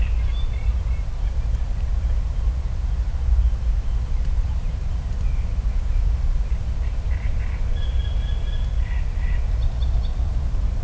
Berlin, Buch, Mittelbruch / Torfstich - wetland, nature reserve
22:00 Berlin, Buch, Mittelbruch / Torfstich 1
Deutschland, 18 June 2020, 22:00